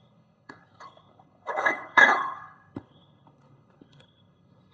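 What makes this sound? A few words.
metal clatter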